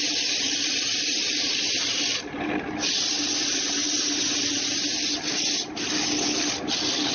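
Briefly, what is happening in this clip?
Wood lathe running with a steady motor hum while sandpaper pressed against the spinning wooden bowl hisses.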